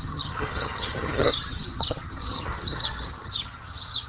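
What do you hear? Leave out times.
A small bird chirping over and over.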